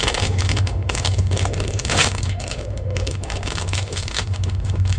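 Crinkly holographic foil wrapper being unwrapped and crumpled by hand, a dense crackle with one louder crunch about two seconds in.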